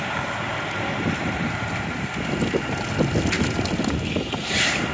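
Fire engine's diesel engine running as the truck pulls slowly past, with wind buffeting the microphone. A short hiss sounds near the end.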